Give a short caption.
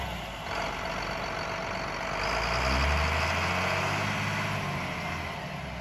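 John Deere 7800 tractor's six-cylinder diesel engine running.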